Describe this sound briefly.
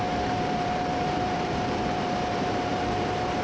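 Tour bus running, heard from inside the cabin: a steady rushing noise with a constant high-pitched whine that drops out briefly a few times.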